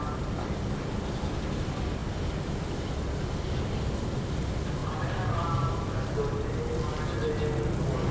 Announcement from passing scrap dealer